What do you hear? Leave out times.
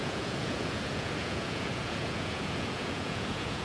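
Water rushing down from the dam in a steady, even rush that does not break or change.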